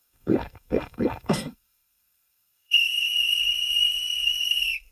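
Three short throaty sounds in quick succession, then a finger rubbed around the rim of a wine glass makes it sing one steady, high, pure ringing tone for about two seconds before it cuts off.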